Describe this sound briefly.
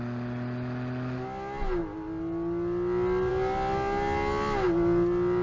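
Porsche 718 Cayman GT4 RS's naturally aspirated 4.0-litre flat-six accelerating hard on track.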